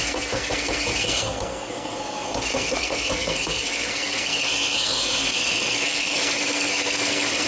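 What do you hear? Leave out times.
Electric hand mixer running steadily, its beaters whipping butter and sugar in a stainless steel bowl while the creaming turns pale and fluffy.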